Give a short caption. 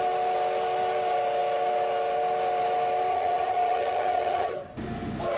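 Steam whistle of the steam locomotive C58 363 blowing two long blasts, each a steady chord of several tones.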